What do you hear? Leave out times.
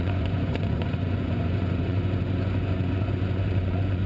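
Motorcycle engine running at low speed, heard close from a camera mounted on the bike.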